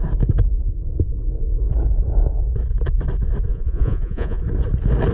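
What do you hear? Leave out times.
Underwater sound picked up by a submerged camera among water-lily stems.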